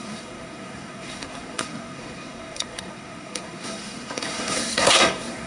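Cardboard box being opened by hand: a few light clicks, then, about five seconds in, a short loud rustle of cardboard as the top flap is pulled open.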